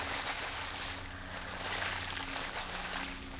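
Helium rushing out of the neck of a foil balloon as it is inhaled by mouth: a loud, steady hiss of gas and breath.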